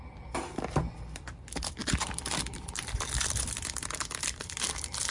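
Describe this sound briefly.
A 2023 Topps Series 2 baseball card retail pack's wrapper being crinkled and torn open by hand.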